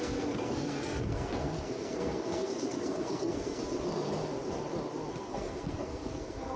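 Red Meitetsu electric commuter train moving along the platform: steady running noise with a hum from the drive and wheels knocking over the rail joints.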